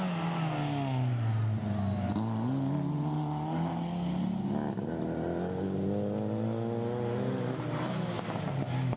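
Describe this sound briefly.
Rally car engines revving hard through the gears, their pitch climbing and dropping again and again as the cars brake, slide through a corner and accelerate away.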